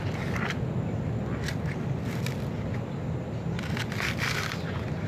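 Dry coconut husk being pried and torn off with a machete blade: scattered scratchy crunches of splitting fibre, with a louder cluster about four seconds in.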